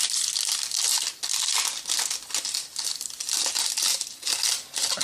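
Foil wrapper of a Panini Phoenix football card pack being torn open and crinkled by hand: a run of irregular crackling rustles, the loudest about one and a half seconds in.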